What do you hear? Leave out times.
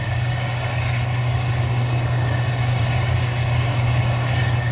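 Case IH 2166 Axial-Flow combine running while harvesting corn: a steady engine and threshing hum that grows steadily louder.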